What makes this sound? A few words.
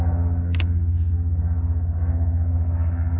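trolling motor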